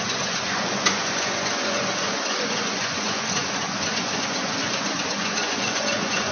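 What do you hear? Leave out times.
Wire whisk beating yogurt in a ceramic bowl: a rapid, steady clatter of the wires against the bowl.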